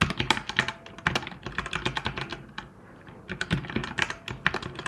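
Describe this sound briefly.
Typing on a compact computer keyboard.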